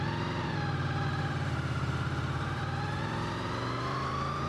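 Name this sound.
motorcycle engine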